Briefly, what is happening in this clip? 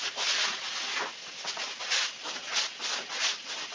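Stiff-bristled push broom scrubbing a wet, soapy rug.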